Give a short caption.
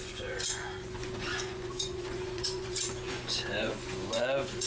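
A metal table knife and fork clinking and scraping against each other: a dozen or so sharp metallic clinks at irregular intervals.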